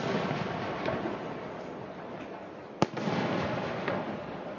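Aerial firework shells bursting: two sharp bangs about three seconds apart, each followed by a long, fading rumble.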